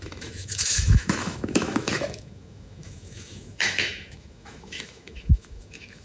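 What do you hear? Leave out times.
Plastic containers, lids and bottles being handled, opened and tapped out: an irregular string of short clicks, crackles and scrapes with quiet gaps between.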